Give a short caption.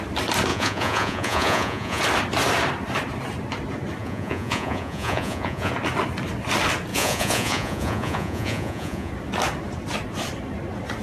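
Brown paper grocery bag crinkling and ripping in irregular bursts as a Siberian husky bites, shakes and tears it apart.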